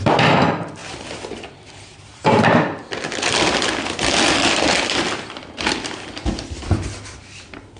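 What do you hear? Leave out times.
Cardboard box being opened and unpacked: irregular scraping and rustling of cardboard and plastic wrapping, with occasional thunks as the flaps and packing insert are handled.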